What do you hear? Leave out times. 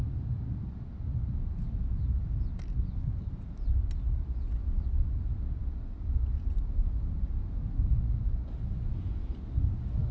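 Wind buffeting the microphone: a loud, gusting low rumble.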